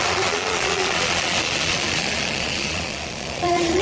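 Ocean surf washing steadily onto a sand beach, with faint voices under it, one rising near the end.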